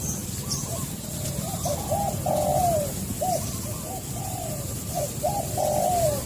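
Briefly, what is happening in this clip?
Spotted dove cooing: phrases of short, low, arched coos repeated again and again.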